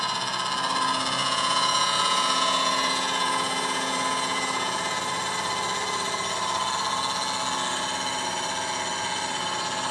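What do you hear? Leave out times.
Face mill with polished Walter WK10 inserts, spinning at 800 RPM on a milling machine, taking a light facing cut across an aluminum water pump housing.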